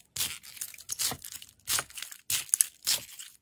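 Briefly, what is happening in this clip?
Hands squeezing and stretching slime, making rapid sticky crackles and pops.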